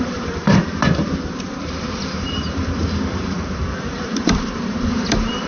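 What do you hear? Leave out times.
Honeybees buzzing in a steady hum over an open hive. Several sharp knocks.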